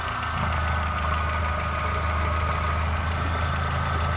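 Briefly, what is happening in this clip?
VW Golf 4's 2.0-litre AQY four-cylinder petrol engine idling steadily.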